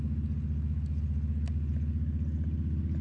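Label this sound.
engine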